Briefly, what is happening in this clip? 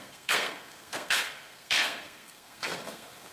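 Rattan weapons striking shield and armour in a fast exchange of blows.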